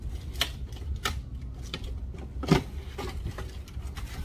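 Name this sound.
cardboard box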